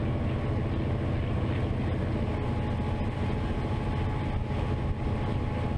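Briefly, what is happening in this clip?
NZR Da-class locomotive's EMD 567 V12 two-stroke diesel (an EMD G12) running steadily under way, recorded from aboard the train as a loud, even drone.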